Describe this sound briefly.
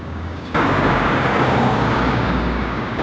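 Road traffic noise on a city street.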